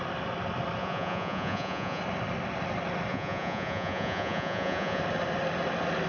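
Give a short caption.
JCB Fastrac 3220 tractor engine running steadily under load while pulling a harrow across ploughed ground.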